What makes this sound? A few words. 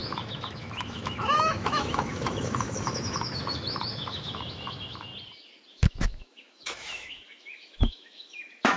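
birds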